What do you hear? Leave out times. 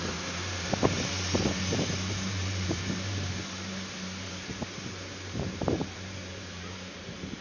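Diesel multiple-unit train running past along the far platform track.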